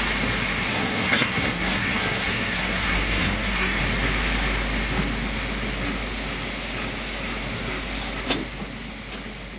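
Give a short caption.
Steam locomotive giving off a loud, steady hiss of steam over a low rumble.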